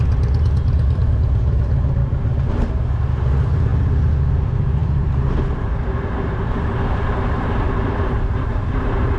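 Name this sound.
wind noise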